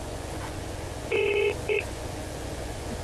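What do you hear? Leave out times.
Telephone ringback tone of a call to a British number.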